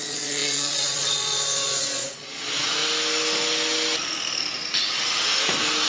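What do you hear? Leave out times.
Angle grinder with a cutting disc slicing through corrugated steel sheet: a loud grinding over the whine of the motor, easing off briefly a few times as the cut moves along.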